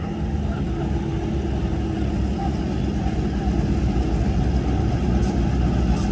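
Drag-racing motorcycle engines idling, a steady low rumble that builds slightly, with two short high clicks near the end.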